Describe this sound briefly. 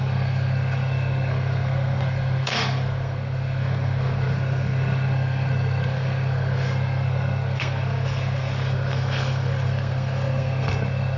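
Irregular sharp clicks and snaps, about a dozen, as a thin tool pries a Samsung Galaxy Tab 2 10.1's touch glass away from its plastic frame. A steady low hum runs underneath throughout.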